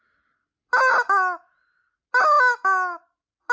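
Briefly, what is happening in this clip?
Rubber chicken squeak toy squeezed over and over.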